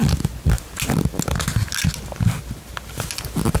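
Paper scratch-off lottery tickets being handled on a metal clipboard: faint, irregular rustles, scrapes and small clicks and taps.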